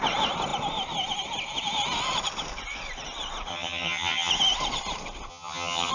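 Radio-controlled monster truck's motor whining, its pitch wavering up and down constantly as the throttle changes, over a rough gritty noise.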